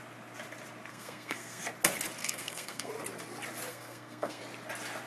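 A large cardboard shipping-box lid being pulled off by hand: cardboard rustling, scraping and squeaking, with one sharp snap about two seconds in.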